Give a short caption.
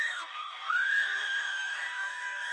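Excited, high-pitched screaming in celebration.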